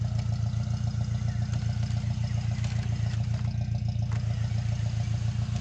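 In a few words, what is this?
car engine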